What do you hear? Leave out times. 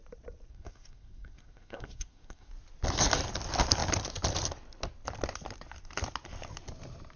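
Crunching and chewing of crisp chips, with rustling of the chip bags as a hand reaches in for more.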